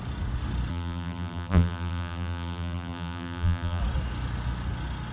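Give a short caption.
A steady low machine hum.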